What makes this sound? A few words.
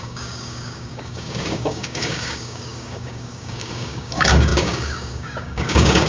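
impact wrench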